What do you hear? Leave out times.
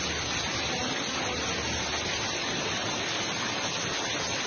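Steady rush and hiss of water, a continuous even noise without breaks.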